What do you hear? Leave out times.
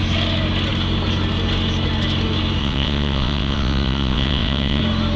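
Steady engine and tyre noise inside a moving car's cabin: a constant low drone that holds level throughout.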